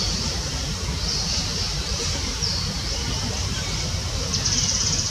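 Insects chirping in the background: short, high, buzzy calls repeating about once a second, one longer pulsing trill about four and a half seconds in, over a low steady rumble.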